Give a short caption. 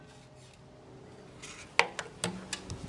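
Tractor starter motor cranking the engine with a fast, even churning.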